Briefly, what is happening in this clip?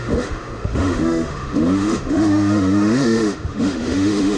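Dirt bike engine at hard throttle, its pitch climbing and dropping over and over as the rider opens it up, shifts and rolls off around the track.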